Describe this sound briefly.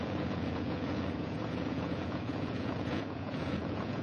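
A motor vehicle engine running steadily and loudly.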